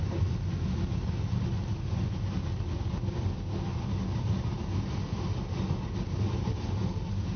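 Steady low rumble of a moving vehicle heard from inside as it travels along.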